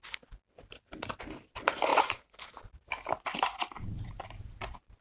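Cardboard box of a lavalier microphone being opened and handled: paper and card rustling and scraping in short, irregular bursts as the contents are pulled out.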